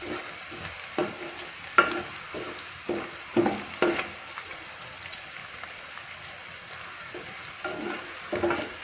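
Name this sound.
frying onion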